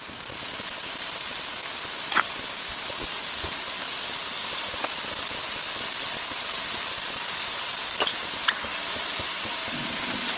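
Chicken breast cutlets sizzling in butter in a frying pan, browning over high heat. The sizzle grows slightly louder, with a few short clicks over it.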